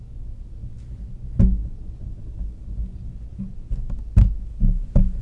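Handling noise from a camera being carried and repositioned: a low rumble with several sharp knocks and bumps, the loudest about one and a half seconds in and again about four and a half seconds in, with a few more close together near the end.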